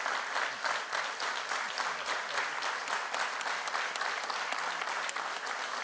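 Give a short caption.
Steady applause from a large seated audience.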